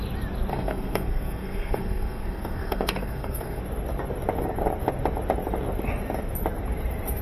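Close handling noise of a power cord being worked by hand at a washing machine's control console: scattered small clicks and taps of cord and plastic over a steady low rumble.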